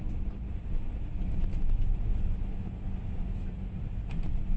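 Cabin noise of a moving KMB bus: steady engine and road rumble with a constant low hum, and a few short sharp rattles from the body.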